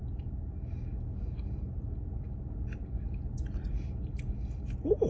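A person sipping a thick frozen coffee drink, with faint small mouth and lip clicks over a steady low rumble, and a short falling "mm" hum of approval near the end.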